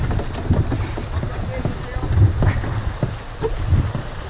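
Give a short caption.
Wind buffeting the microphone in a steady low rumble over the rush of fast, choppy river current, with a few brief knocks.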